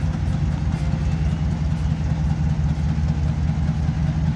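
Diesel locomotive engine running steadily: a low, even engine drone with a fast pulse.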